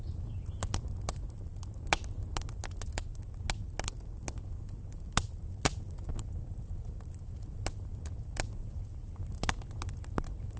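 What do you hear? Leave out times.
Campfire of sticks crackling: irregular sharp pops over a low steady rumble.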